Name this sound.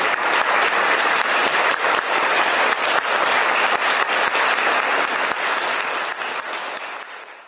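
audience applause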